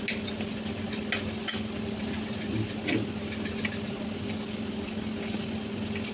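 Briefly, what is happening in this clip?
A few light clicks of a plastic knife against a plate as a mooncake is cut.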